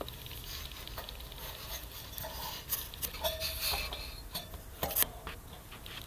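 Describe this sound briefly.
Hamster running in a plastic exercise wheel: light pattering of its feet and small clicks and rattles from the turning wheel.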